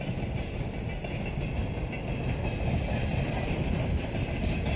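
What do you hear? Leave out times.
Freight train of railway tank cars rolling past: steady noise of wheels running on the rails.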